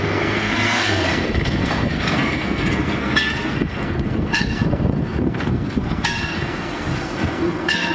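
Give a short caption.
Warning bells of an FS 64-type level crossing ringing.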